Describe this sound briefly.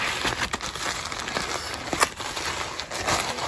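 Plastic packaging crinkling and rustling as it is handled and pulled off a wrapped part.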